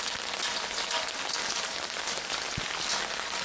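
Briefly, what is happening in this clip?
Steady rain falling: a dense, even patter of many small drops.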